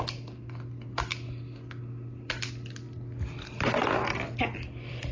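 Plastic markers clicking and rattling as a hand digs through a container of markers: a few light clicks, then a louder clatter about three and a half seconds in.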